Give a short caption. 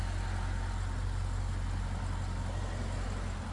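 Dodge Hellcat's supercharged 6.2-litre V8 running steadily, a deep even hum with little change in pitch.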